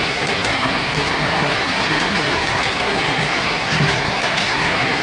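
Model electric freight train rolling along its track: a steady hiss of wheels on rail with many light, scattered clicks.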